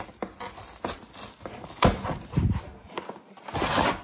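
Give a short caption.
Corrugated cardboard shipping box being torn open by hand: irregular ripping, rustling and tapping of cardboard, with short sharp knocks scattered through.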